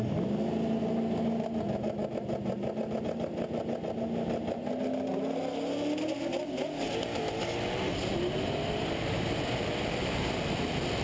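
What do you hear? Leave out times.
A car engine accelerating hard on a drag-strip launch.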